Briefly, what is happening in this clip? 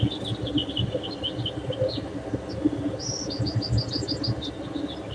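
Small birds chirping and twittering in quick runs of short, high notes that shift in pitch, over a low rumble.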